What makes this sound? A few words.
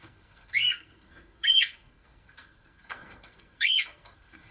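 parrot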